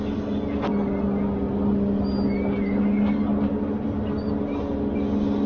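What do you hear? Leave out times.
Ponsse Elephant forwarder's diesel engine and crane hydraulics running with a steady drone while the crane works.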